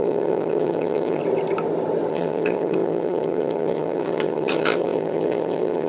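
Milk poured from a carton into a stainless steel electric milk frother jug, followed by a few light clicks and knocks as the lid goes on and the frother's button is pressed. A steady low hum sits underneath throughout.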